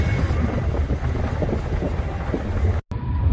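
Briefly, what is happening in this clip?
Freight train led by BNSF diesel locomotives passing close by: a loud, steady rumble of engines and rolling wheels.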